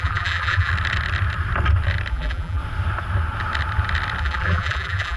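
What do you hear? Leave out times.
Wind rushing over the camera microphone in paraglider flight: a steady rush with low gusting rumble that rises and falls.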